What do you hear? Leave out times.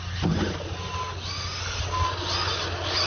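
Team Associated B5M electric 2WD RC buggy driving the track, its motor whine rising and falling with the throttle. Sharp knocks of the car hitting the track cut in.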